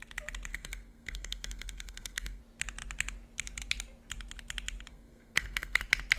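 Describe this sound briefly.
Typing on a NEO65 gasket-mount mechanical keyboard fitted with lubed JWICK Molly linear switches on an aluminium plate, no foam, with Cherry Olivia keycaps: quick clacky keystrokes in bursts with short gaps between them.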